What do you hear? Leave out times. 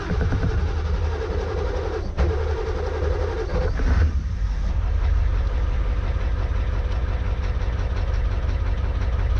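Ford 7.3 litre IDI V8 diesel engine running, heard from inside the truck's cab.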